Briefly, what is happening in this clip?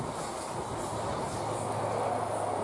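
A Class 43 HST (Intercity 125) diesel train passing at speed: a steady, loud rumble of wheels on the rails.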